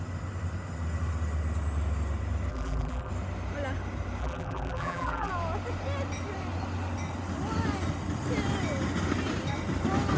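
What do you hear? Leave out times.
A Metra diesel commuter train of bilevel cars passing across the water: a steady low engine rumble.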